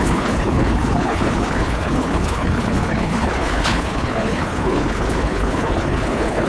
Schwanthalerstraße, München, Deutschland - Straßenecke Hauptbahnhofviertel München 2022
Bayern, Deutschland, 1 September 2022